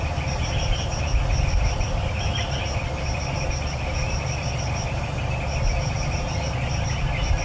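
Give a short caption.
Forest chorus: a high, rapid pulsing chirp repeating in long runs with short breaks, over a steady buzz of calling insects and a low rumble, with a few faint knocks.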